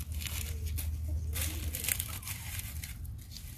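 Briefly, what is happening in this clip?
Backyard hens clucking softly while pecking at pumpkin pieces on wood-chip mulch, with many quick taps and clicks of beaks striking the food and ground.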